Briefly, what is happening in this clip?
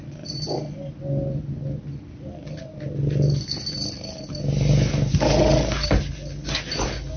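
Domestic cat purring close to the microphone, the purr swelling and fading with its breathing.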